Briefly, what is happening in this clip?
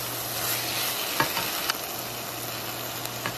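Kimchi and diced ham sizzling in a nonstick wok while being stir-fried with a wooden spatula, with scattered scrapes and taps of the spatula against the pan over a steady low hum.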